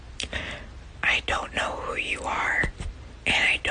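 A person whispering.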